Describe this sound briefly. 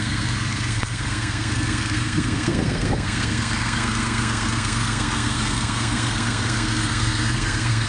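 Honda VFR400R (NC24) 399 cc V4 engine idling steadily.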